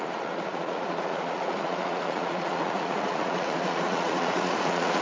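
Borsig 2-8-2 Mikado steam locomotive 06 018 approaching with a freight train, its running noise growing steadily louder.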